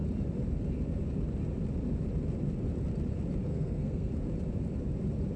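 Jet airliner's engines heard from inside the cabin over the wing, a steady loud low rumble as the plane rolls along the runway for takeoff.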